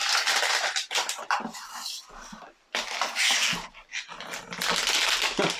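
Foil blind-bag wrappers crinkling and tearing, with cardboard blind boxes being handled, in irregular rustles that drop away briefly about two and a half seconds in.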